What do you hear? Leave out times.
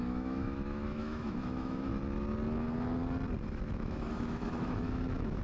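Aprilia Tuono V4 Factory's V4 engine accelerating.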